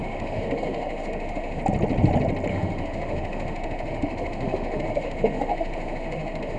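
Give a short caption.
Steady crackling underwater noise picked up by a camera in a waterproof housing.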